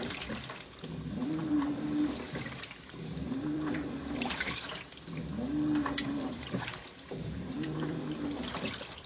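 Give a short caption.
2012 LG top-load washer's motor agitating an overloaded wash load: the wash plate drives one way.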